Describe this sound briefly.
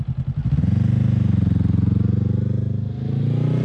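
Honda CB500X's 471 cc parallel-twin engine breathing through an aftermarket Scorpion slip-on exhaust.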